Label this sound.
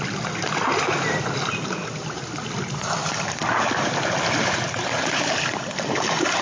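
water splashing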